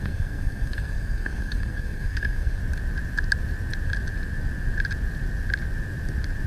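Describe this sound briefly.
Muffled underwater ambience picked up by a submerged camera: a constant high-pitched tone over a low rumble, with scattered faint clicks.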